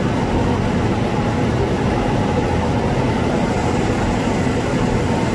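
Steady whirring hiss of equipment cooling fans, with a faint steady hum tone over it.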